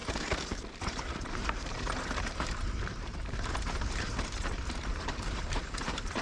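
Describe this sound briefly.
Wind buffeting the action camera's microphone as a 2020 Norco Range VLT electric mountain bike descends at speed, its knobby tyres rolling over dry, rocky dirt. Frequent small rattles and knocks from the bike over the rough ground.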